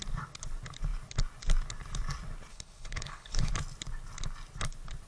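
Irregular knocks, clicks and rustling from a body-worn action camera as the player moves off on foot: footsteps and gear bumping against the camera.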